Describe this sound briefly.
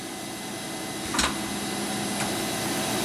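Kitamura Mycenter 1 vertical machining center running with its spindle at high speed, last stepped up to 8,000 RPM: a steady machine whine made of several constant tones.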